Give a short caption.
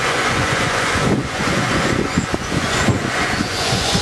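Eurocopter EC135 helicopter's twin turbine engines starting up.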